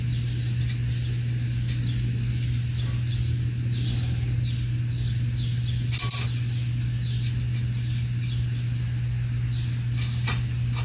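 Plastic trim panel around a pickup's trailer hitch receiver being pressed into the rear bumper and snapping into place: two quick sharp clicks about six seconds in, then a few fainter clicks near the end, over a steady low hum.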